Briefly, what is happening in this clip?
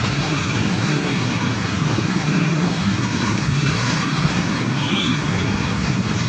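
Steady road traffic noise of motorcycles, scooters and an auto-rickshaw, heard from a vehicle moving with them: a low engine hum and tyre and wind rush that holds level throughout.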